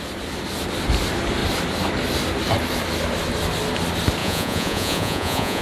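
A board duster rubbed steadily across a chalkboard, wiping off chalk writing.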